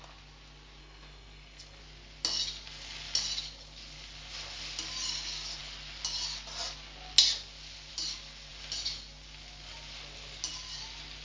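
A metal spoon stirring, with irregular scrapes and clinks against steel cookware as spice powders are mixed and okra is stirred in the pan, over a faint sizzle of okra frying. The strokes begin about two seconds in and come every half second to a second.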